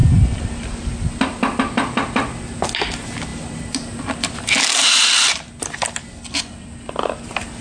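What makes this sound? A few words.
ratchet wrench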